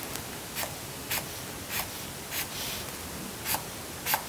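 Felt-tip marker drawing short strokes on paper: six or so faint, scratchy strokes, one every half second or so, with a short pause midway.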